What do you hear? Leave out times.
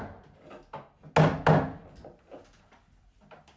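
Sharp wooden knocks as a wooden block, a carpenter's knocker, is struck against crown molding at a mitered corner to tap the joint into alignment.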